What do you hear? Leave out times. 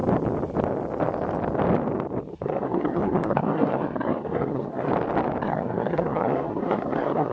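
Wind buffeting the camera microphone, a rough rumbling noise that rises and falls in gusts.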